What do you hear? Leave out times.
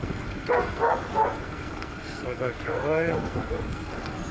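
Steady wind and road noise from riding a bicycle along an asphalt road.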